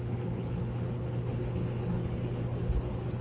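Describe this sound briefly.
Steady low hum of reef aquarium pumps running, with a constant noise of circulating water.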